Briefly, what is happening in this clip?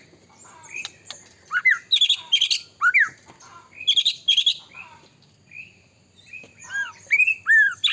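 White-rumped shama (murai batu) singing continuously: rapid, varied phrases of whistled and sweeping notes, delivered in bursts with brief pauses.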